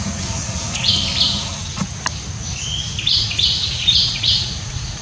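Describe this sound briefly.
Wild birds chirping in many short, repeated calls over a steady high-pitched hum, with a few faint clicks.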